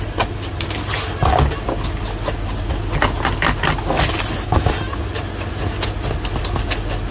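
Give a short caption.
Ink blending tool dabbing Vintage Photo distress ink onto paper edges.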